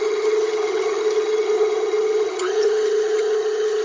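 KitchenAid Artisan stand mixer running with its wire whisk beating cubed butter in the steel bowl: a steady motor hum that starts suddenly and holds an even pitch.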